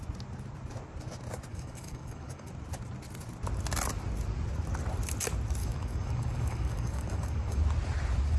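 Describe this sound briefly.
Handling sounds as a bike frame bag and its battery cabling are worked by hand.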